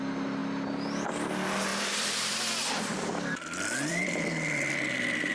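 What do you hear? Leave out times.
Twin-turbocharged C5 Corvette's 5.7-litre LS1 V8 accelerating hard, with a high whistle climbing in pitch above the engine note.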